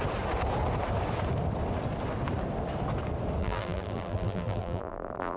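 Strong storm wind blowing hard, with deep, heavy buffeting on the microphone. The deep part cuts off suddenly about four and a half seconds in, leaving a thinner rushing noise.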